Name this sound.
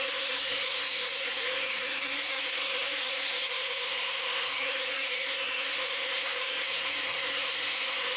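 angle grinder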